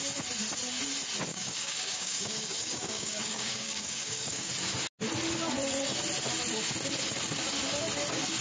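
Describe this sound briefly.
Gas welding torch flame hissing steadily as it heats an aluminium crankcase for welding with filler rod.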